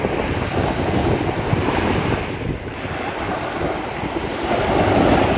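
Small sea waves washing up onto a beach, swelling twice, about two seconds in and again near the end. Wind buffets the phone's microphone with a low rumble.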